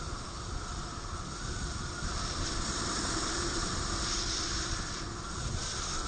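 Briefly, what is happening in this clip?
Steady rush of air over the microphone of a camera riding along on a paraglider in flight.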